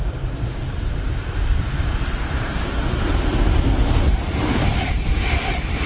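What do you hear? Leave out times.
RRX Siemens Desiro HC double-deck electric multiple unit approaching and passing close by at speed.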